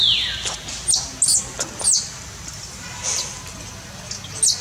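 Birds calling: two falling whistles in quick succession at the start, then a few short, very high chirps scattered through the rest.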